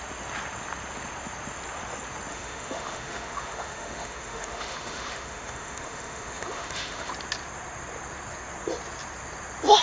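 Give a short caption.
Shallow stream water trickling and sloshing as a person wades through it, with a steady high whine over the top.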